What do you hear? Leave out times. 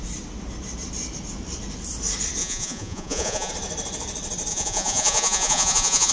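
Graphite rubbing and scratching on drawing paper as a portrait is drawn and shaded: short pencil strokes.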